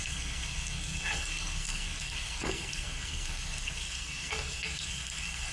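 Chopped ginger frying in hot coconut oil in a frying pan: a faint, steady sizzle with a few small pops here and there.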